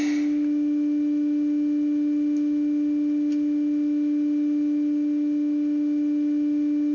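Steady low-pitched test tone from the Trio 9R-59D receiver's loudspeaker, even in pitch and loudness throughout. It is the modulation tone of a 455 kHz test signal injected into the IF stages, demodulated by the receiver during IF alignment.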